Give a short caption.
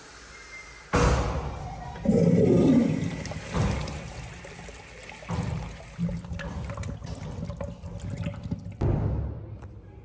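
Commercial wall-hung toilet with a flushometer valve flushing.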